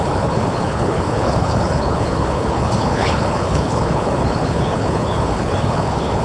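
Steady rush of a fast, high river in spate. A spey line swishes through the air once about two and a half seconds in, and again more loudly near the end as the forward cast shoots out.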